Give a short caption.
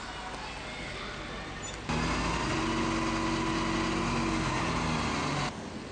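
Parked emergency vehicles' diesel engines running at idle, with road noise, in several short shots cut together.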